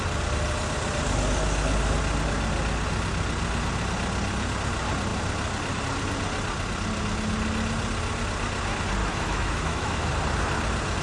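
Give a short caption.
Steady city street noise: a continuous low rumble of traffic and engines with an even hiss over it.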